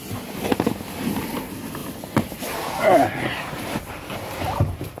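Handling and movement noise of a person squeezing into a car's footwell under the dashboard: rustling with a few scattered knocks, and a brief vocal sound falling in pitch about three seconds in.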